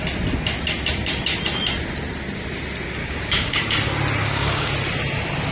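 Light metallic clicks or taps: a quick run of about ten in two seconds, then a few more about three and a half seconds in, over a steady low rumble.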